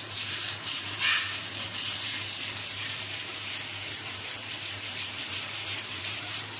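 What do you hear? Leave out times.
Steady rushing hiss over a low electrical hum, with soft handling noise as hands squeeze and roll moist cake-crumb mixture into balls right by the microphone.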